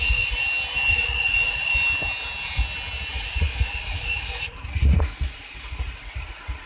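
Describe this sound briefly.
Electric angle grinder grinding the steel blade of a sickle (arit), a shrill grinding sound in three long stretches with short quieter breaks between, to sharpen and thin a blunt, thick blade. A single loud knock comes just after the first break begins.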